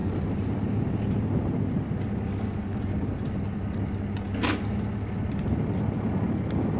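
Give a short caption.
Pickup truck engine running steadily at low revs while it backs a fifth-wheel trailer.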